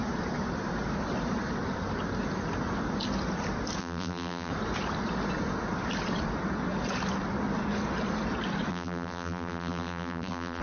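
Small ripples lapping at a reedy riverbank, with scattered soft splashes and trickles over a steady low rumble.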